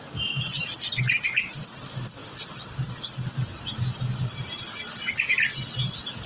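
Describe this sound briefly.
Small birds chirping and twittering repeatedly.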